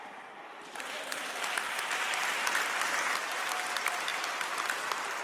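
A crowd applauding: a single sharp knock just after the start, then clapping that swells about a second in and eases off near the end.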